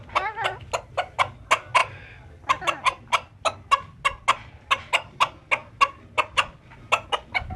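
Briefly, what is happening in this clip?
Chicken clucking.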